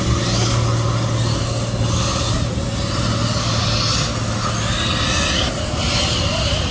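Arrma Felony 6S RC car's brushless electric motor running as it drives, its faint whine wavering up and down, with surges of tyre and gear noise coming and going over a steady low hum.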